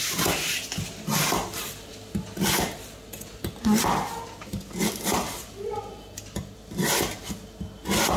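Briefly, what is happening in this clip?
A cleaver slicing lemongrass stalks into thin rings on a wooden chopping board.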